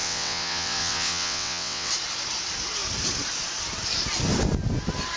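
Rushing wind noise on the ride-mounted camera's microphone as the Slingshot capsule swings, with a louder low buffeting rumble about four and a half seconds in.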